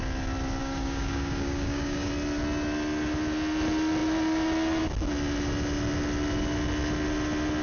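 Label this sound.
race car engine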